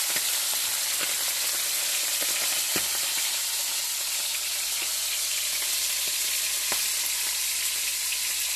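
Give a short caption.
Whole Indian mackerel (hasa-hasa) frying in hot canola oil in a metal wok over medium-high heat: a steady sizzle, with a faint tick now and then.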